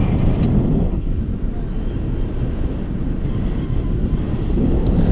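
Airflow from a tandem paraglider flight buffeting the camera microphone: a steady, dense low wind rumble.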